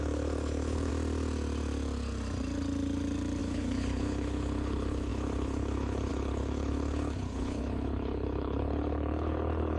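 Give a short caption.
ATV engine running under throttle, its pitch rising and falling over and over as the rider speeds up and eases off on a dirt track.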